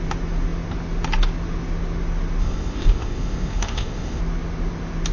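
Scattered clicks of a computer mouse and keyboard being worked, about nine in all, several in quick pairs, over a low steady hum.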